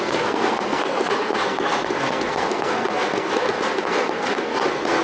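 Crowd applauding: many hands clapping at once, with a scatter of sharper single claps standing out from the mass.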